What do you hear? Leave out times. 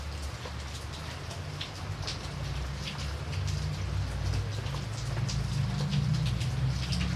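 Heavy rain falling steadily, with many close drops landing as sharp ticks.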